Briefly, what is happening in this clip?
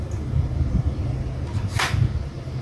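Handling clicks from a full-metal WE M4A1 PCC gas blowback airsoft rifle being turned in the hands. There are a few faint ticks.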